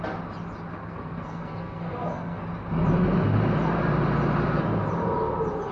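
Crane truck's diesel engine idling with a steady hum, then revving up about two and a half seconds in and holding for about two and a half seconds before dropping back to idle, as the truck engine revs to drive the boom's hydraulics.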